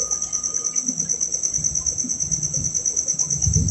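Food chopper running with its blade chopping a raw chicken and vegetable mince. It gives a faint, steady high whine with a regular pulse, and a low churning that swells near the end.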